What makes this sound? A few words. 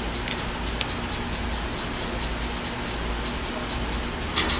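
cricket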